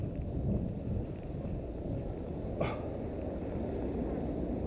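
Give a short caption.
Steady low, rough wind and handling noise on the microphone while walking.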